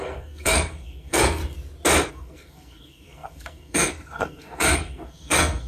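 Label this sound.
knock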